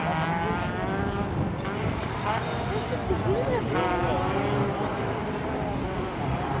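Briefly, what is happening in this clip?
Rallycross cars racing on the circuit, their engines revving up and down through the gears as they accelerate and brake for the corners.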